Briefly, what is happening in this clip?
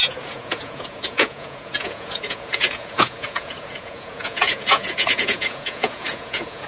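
Irregular metal clicks, taps and rattles of hand work on a PTO sheave as V-belts are lined up on it and a bolt is set through its hub, with a few louder clattering bursts scattered through.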